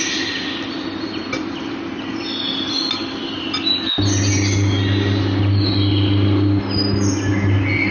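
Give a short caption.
Small birds chirping and singing, many short calls overlapping.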